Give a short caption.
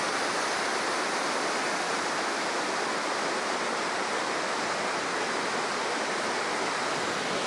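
The River Tees cascading down the rocks of Cauldron Snout waterfall: a steady, even rush of white water.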